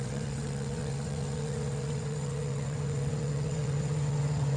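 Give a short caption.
Kubota diesel engine of a homemade hydraulic-drive amphibious boat buggy running steadily at a constant speed, growing gradually louder.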